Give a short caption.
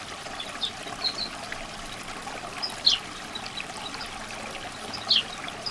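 Water trickling steadily.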